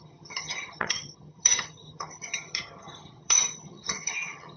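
A metal spoon stirring boiled sweet corn kernels with spices in a glass bowl, clinking and scraping against the glass in an irregular run of sharp clicks, two of them louder than the rest.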